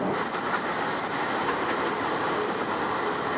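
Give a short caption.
Old-type passenger coach running on jointed track: rumble of the running gear with the clickety-clack of wheels over the rail joints.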